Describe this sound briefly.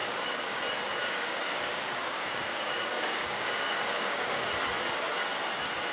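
Handheld hair dryer running steadily, blowing hot air over a freshly painted wooden table top to dry it, with a faint steady high whine over the rushing air.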